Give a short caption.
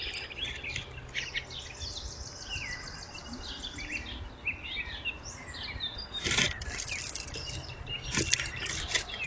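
Chorus of several wild songbirds calling at once: many short chirps and downward-slurred whistles, with a few high buzzy trills, over a low steady background rumble.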